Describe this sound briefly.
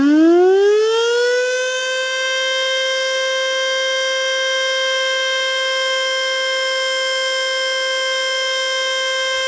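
Elektror S3B electric motor siren sounding a test.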